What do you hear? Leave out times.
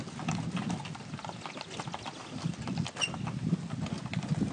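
Horse hooves clip-clopping on stone cobbles in a quick, irregular run of sharp clacks, over a steady low rumble of the wagon's wheels rolling on the cobbles.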